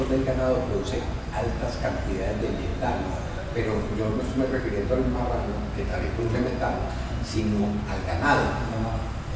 Cra., Medellín, Belén, Medellín, Antioquia, Colombia - Convesaciones inseperadas
Este pasillo misterioso se encuentra mojado porque está cerca a una piscina, de allí se pueden
analizar las pisadas de aquellos que han osado en adentrarse en el recóndito y frío pasillo a las
4:00 pm